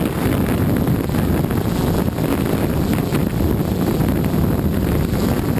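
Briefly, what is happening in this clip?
Gaui 330X-S quadcopter's electric motors and propellers, heard from the GoPro mounted on it. The motors start suddenly and run loud through the takeoff and flight, with wind on the microphone.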